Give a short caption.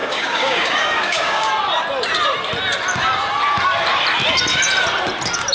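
Basketball being dribbled on a hardwood gym floor during a game, with crowd voices throughout.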